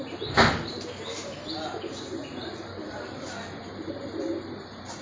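Domestic pigeons cooing, with short high chirps. A single sharp knock about half a second in.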